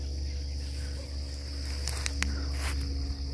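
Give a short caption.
Steady high chirring of insects over a low rumble.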